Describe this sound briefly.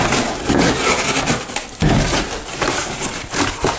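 Corrugated cardboard being cut apart with a small handheld metal cutting tool: irregular crunching snips and tearing.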